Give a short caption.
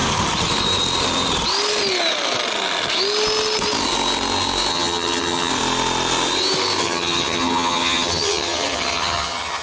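Battery-powered cutting tool's electric motor briefly spinning up.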